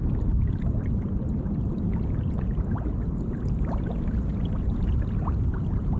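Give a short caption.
Water sloshing and dripping as a wet cast net is gathered and arranged by hand by a man wading waist-deep, with scattered small drips and splashes. Under it runs a steady low rumble of wind on the microphone.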